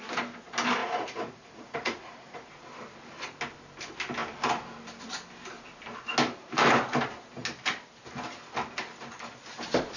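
Scattered plastic clicks and knocks as the Acorn A3000's case and keyboard are handled and set back into place, with one louder knock past the middle.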